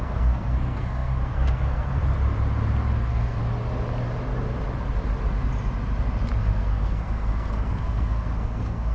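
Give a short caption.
City street traffic: a car passes.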